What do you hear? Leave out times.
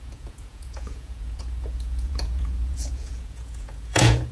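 Hobby knife cutting through the cardboard and plastic blister packaging of a toy car.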